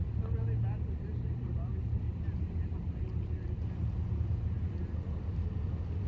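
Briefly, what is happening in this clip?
A vehicle engine idling with a steady low rumble, with people talking faintly now and then.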